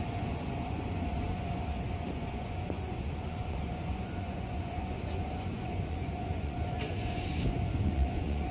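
Road traffic: a steady low rumble of vehicle engines with a steady hum over it, and a brief hiss about seven seconds in.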